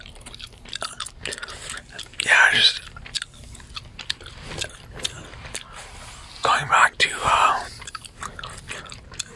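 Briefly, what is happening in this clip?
Gum being chewed close to the microphone: a steady run of small wet clicks and smacks.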